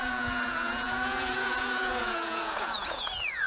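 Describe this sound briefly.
Battery-powered RC model plane's electric motor whining steadily at high throttle.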